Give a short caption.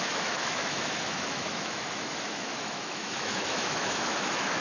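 Sea surf: small waves breaking and washing over rocks at the shoreline.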